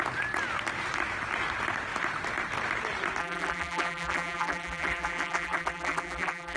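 Audience applauding in a large hall: a steady wash of clapping, with one nearby pair of hands standing out in sharp, even claps about three a second.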